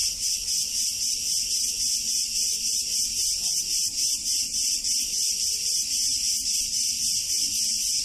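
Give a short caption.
Cicadas singing in a dense chorus.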